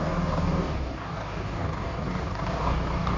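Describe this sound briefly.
JCB backhoe loader's diesel engine running, its speed rising and dropping back several times as the machine works.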